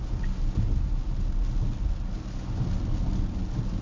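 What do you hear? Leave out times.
Steady low rumble of tyres and road noise heard inside a Tesla electric car's cabin while driving on a rain-soaked road. There is no engine sound.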